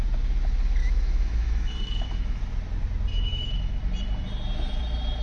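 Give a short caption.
Mahindra Supro mini truck's diesel engine running with a low, steady rumble as the truck pulls away, heard from inside the cab.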